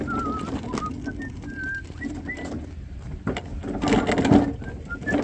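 Push mower rolled across wet pavement and into a garage, with short, high, wavering chirps through much of it. There is a cluster of knocks about three and a half to four and a half seconds in.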